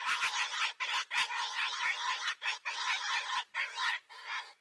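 Recording of a sow in heat grunting and squealing in a fast, unbroken run of short calls with a few brief pauses: the estrus call played from a speaker as a lure for boar hunting.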